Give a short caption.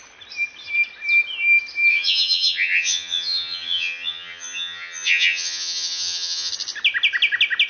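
Nightingale singing.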